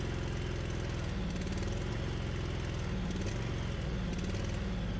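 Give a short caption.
Riding mower engine running steadily, driving its fuel pump, which is being tested by pumping gasoline out into a jar.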